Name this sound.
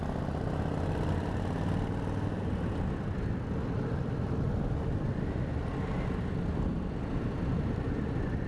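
motorcycle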